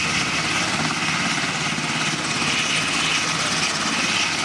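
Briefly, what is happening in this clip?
Army Black Hawk helicopter running on the ground: a steady turbine whine with a high tone over the continuous rush of its turning rotors.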